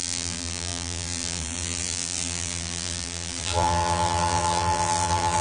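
Airbrush spraying paint in a test stroke, a soft air hiss that swells and eases as the trigger is worked, with the freshly straightened and polished needle now giving a smooth line instead of a skipping, spitting pattern. A steady hum joins about three and a half seconds in.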